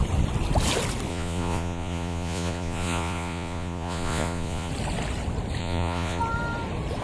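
Wind buffeting the phone's microphone, a steady low rumble, with a few brief knocks about half a second in.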